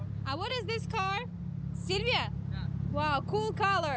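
Steady low hum of a car engine idling nearby, under people talking.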